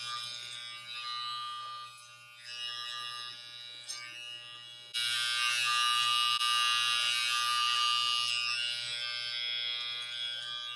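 Corded electric hair clippers buzzing steadily as they cut through thick curly hair. The buzz dips briefly about two seconds in and turns suddenly louder about five seconds in.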